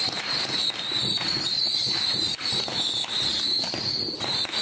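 A firework box of more than 5000 baby whistle rockets (babypijltjes met fluit) firing nonstop: a steady, shrill whistling with dense crackling from the swarm of little rockets.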